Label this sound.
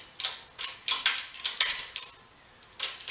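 hydraulic press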